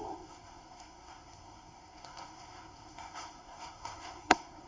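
Hands pressing and tucking soft brioche dough into a paper baking mould: a few soft rustling and handling sounds, with one sharp click near the end.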